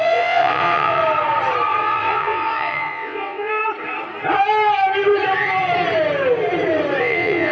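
Bengali jatra actors' loud stage dialogue, delivered in drawn-out, rising and falling declamation through hanging stage microphones.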